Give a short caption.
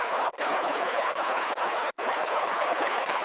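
Small woodland stream splashing down a rocky cascade.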